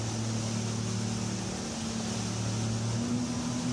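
Twin Yamaha 250 four-stroke outboards running at speed with the boat on plane: a steady engine drone over a rush of wind and water. About three seconds in, the engine note steps up a little and the lower hum starts to throb as the throttles open toward a wide-open run.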